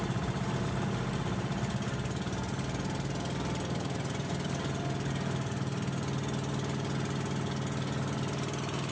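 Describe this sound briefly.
An engine running steadily, a loud low drone that holds one pitch throughout.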